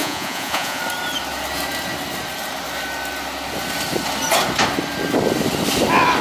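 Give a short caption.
McNeilus rear-loader garbage truck on a Peterbilt 348 CNG chassis running at the curb: a steady engine rumble with a whine that rises and falls in pitch. Over it come several sharp bursts and the crunching and rustling of branches and shrub clippings thrown into the rear hopper.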